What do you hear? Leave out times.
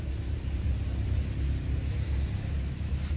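A low steady rumble of outdoor background noise, with a few faint sharp clicks.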